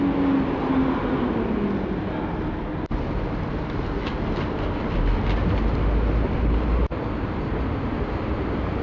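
Steady city street traffic noise, with a passing vehicle's engine note falling in pitch over the first couple of seconds and a deeper rumble about halfway through. The sound drops out briefly twice.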